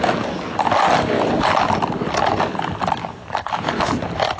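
Plastic marker caddy full of felt-tip pens being spun, the pens rattling and clacking against the holder in a series of irregular clattering bursts.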